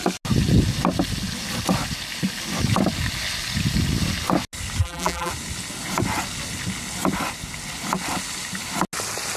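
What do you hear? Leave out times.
Kitchen knife slicing carrot and cucumber on a thick wooden log chopping block.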